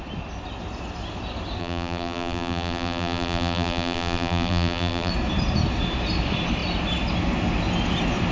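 A British Rail Class 56 diesel locomotive's Ruston-Paxman 16-cylinder engine running with a steady low rumble, getting gradually louder.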